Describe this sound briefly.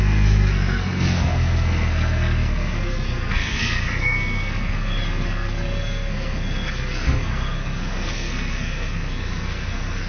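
Forklift engine and hydraulics running under load while lifting and carrying a heavy bale of compressed scrap.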